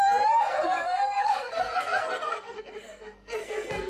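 A woman laughing: a long high squeal breaks into giggling that dies away about two seconds in. A short burst of voice follows near the end.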